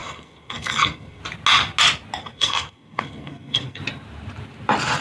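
Metal spoon scraping and clinking against a ceramic bowl as it stirs thick slime, in a series of irregular strokes, the loudest about one and a half seconds in.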